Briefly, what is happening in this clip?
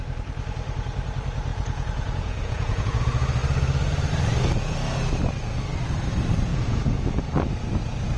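Kawasaki Ninja sport bike's engine running under way, heard from the rider's seat.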